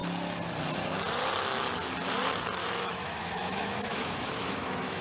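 Engines of old American demolition derby cars running together, several at once, with one revving up about two seconds in.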